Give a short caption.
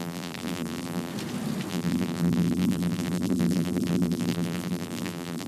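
Steady rain falling during a thunderstorm, with thunder rumbling in repeated low waves.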